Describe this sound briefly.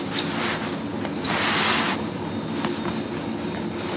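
Bed sheets rustling in short soft scuffles as a kitten pounces and a hand moves across the bedding.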